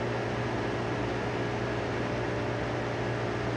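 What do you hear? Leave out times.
Steady, loud industrial drone of the machinery around an aluminium holding furnace: a constant low hum with a higher steady tone over a dense hiss, unchanging throughout.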